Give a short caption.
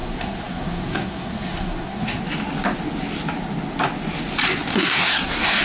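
Pages of a paper book being leafed through: light ticks and soft page rustles.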